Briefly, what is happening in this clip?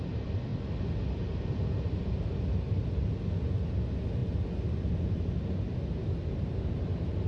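Automatic car wash heard from inside the car's cabin.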